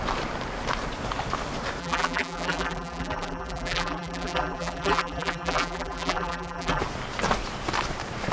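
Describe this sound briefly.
Footsteps of hikers walking on a dirt and gravel trail, a run of irregular scuffs and crunches.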